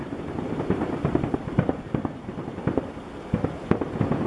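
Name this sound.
fireworks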